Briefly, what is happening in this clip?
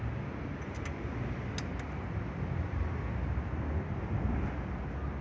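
Sharp metallic clinks of hand tools on the engine's valvetrain as the cylinder head of a Honda Integra is being dismantled, a dozen or so scattered through, over steady traffic noise.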